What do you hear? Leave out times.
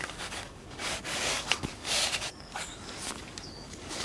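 Camping kit being handled and unpacked.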